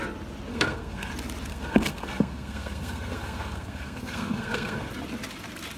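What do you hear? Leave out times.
A big pot of curry simmering while a long ladle stirs it, with a steady low hiss.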